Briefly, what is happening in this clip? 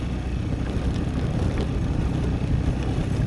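Italika V200 motorcycle riding along, its engine running steadily under a heavy, even rush of wind on the microphone.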